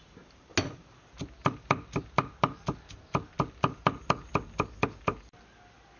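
A cleaver chopping garlic on a thick wooden chopping board. One knock comes about half a second in, then a steady run of about nineteen quick chops, roughly five a second, which stops about five and a half seconds in.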